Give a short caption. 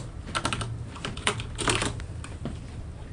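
Computer keyboard typing, irregular runs of keystrokes, with a faint steady hum beneath.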